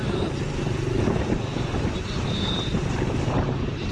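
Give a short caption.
Wind and road noise on a handlebar-mounted action camera's microphone while cycling at about 20–25 km/h.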